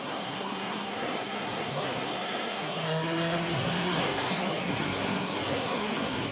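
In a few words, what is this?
vehicle engine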